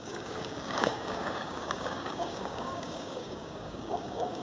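Fire crackling and hissing inside a mud-sealed earth oven, with scattered sharp pops over a steady hiss.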